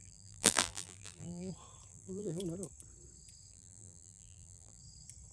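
A slingshot shot: a sharp crack about half a second in, followed a fraction of a second later by a second crack. Two short wavering voice sounds follow, over a steady high insect drone.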